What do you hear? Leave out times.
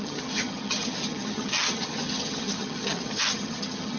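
A few sharp clicks and knocks over a steady low hum.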